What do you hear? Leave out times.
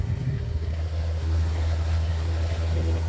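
Harley-Davidson touring motorcycle's V-twin engine running at road speed with wind noise, heard from the rider's seat: a steady low drone.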